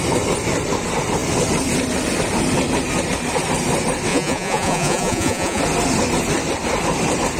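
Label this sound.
train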